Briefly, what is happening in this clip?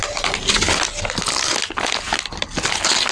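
Food wrapper crinkling and tearing as it is handled and opened by hand.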